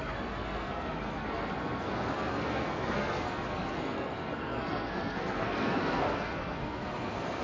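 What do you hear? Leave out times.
Ocean surf washing onto a sandy beach: a steady rushing hiss that swells now and then as waves break.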